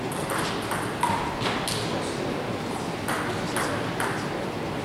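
Table tennis balls clicking off table and bats: a string of irregular sharp ticks.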